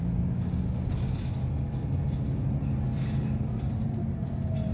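City bus engine and gearbox droning under way, heard from inside the passenger cabin, with a faint rising whine near the end. The uploader thinks the bus doesn't sound right and suspects an engine or gearbox problem.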